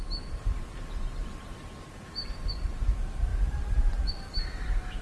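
Gusty low wind rumble on the microphone, with a small bird giving a quick high double chirp three times, about two seconds apart.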